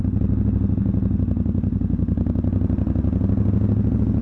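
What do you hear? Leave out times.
Triumph Scrambler 1200 XC's 1200 cc parallel-twin engine running at low speed. The throttle is opened and eased off a few times, the engine note rising and falling, with the sound echoing in an underground car park.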